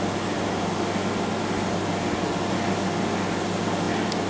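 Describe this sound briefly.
Steady low engine drone with an even hiss over it, from a large container ship and the tugs escorting it.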